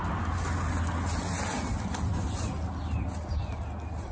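Outdoor background with a steady low rumble and faint bird calls, plus soft rustling and light clicks from hands setting a bedding plant into compost.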